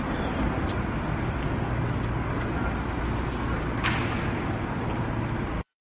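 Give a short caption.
Steady noisy room ambience with a low hum underneath in a ship's large atrium.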